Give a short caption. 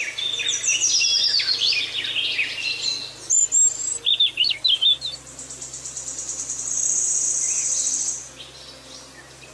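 Songbirds chirping.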